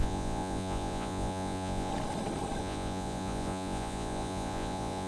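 A short loud noise at the very start, then an engine running with a steady, even hum.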